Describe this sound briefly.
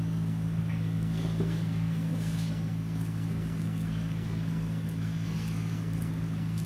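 A steady, even low hum with several tones layered together, like a running machine or electrical appliance, with a few faint rustles and ticks over it.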